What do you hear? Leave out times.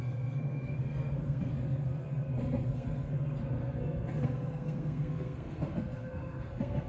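Seibu Railway electric train running, heard from inside the front car: a steady low rumble with wheel clatter over the rail joints, and a faint whine rising slowly in pitch as the train gathers speed.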